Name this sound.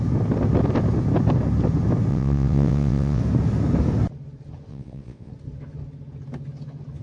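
boat engine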